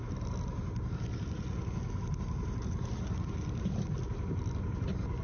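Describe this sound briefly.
A boat's engine idling steadily, a low even hum with no change in pace.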